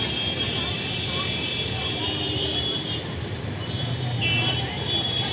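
Busy street ambience: road traffic running steadily, with indistinct voices of people around.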